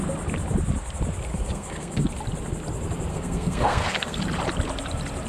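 Water lapping and sloshing against a kayak hull while a large snook is held by the jaw at the surface, then a splash about three and a half seconds in as the fish kicks free and swims off.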